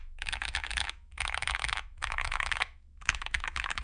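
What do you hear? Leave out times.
Typing on a GMK67 mechanical keyboard with stock HMX x Akko Mirror linear switches, a PC plate, tape mod, case foam and Cherry-profile PBT keycaps.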